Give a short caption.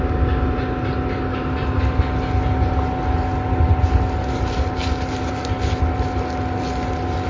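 Wheat-gluten patties frying in shallow oil in a pan: a low, steady sizzle with scattered small pops and crackles. A steady electrical hum with a few fixed tones runs underneath.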